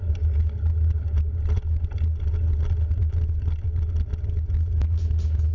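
Steady low wind rumble and rattling of a mountain bike riding a rough dirt trail, picked up by a handlebar-mounted action camera, with frequent small clicks and knocks from the bike.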